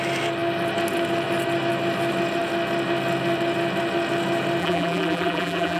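Metal lathe running with a steady hum while a twist drill fed from the tailstock bores into the end of a spinning steel hydraulic-cylinder rod. A higher hiss drops out about half a second in.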